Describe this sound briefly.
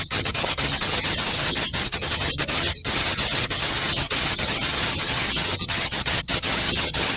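Steady hiss and static with a faint low hum, broken by many brief dropouts. This is the recording's own background noise on a blank stretch with no sound.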